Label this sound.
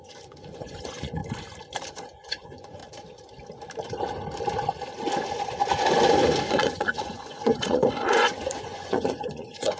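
water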